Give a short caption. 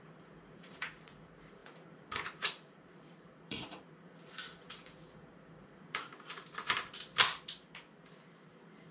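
Scattered, irregular clicks and knocks of metal camera gear being handled: a tripod and video head moved and fitted with quick-release mounts. A steady low hum runs underneath.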